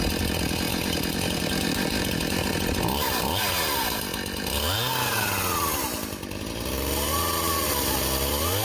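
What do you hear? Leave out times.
Brand-new Stihl Farm Boss 271 chainsaw's two-stroke engine running after its first start, the throttle blipped several times so it revs up and drops back.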